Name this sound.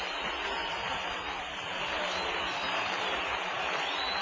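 crowd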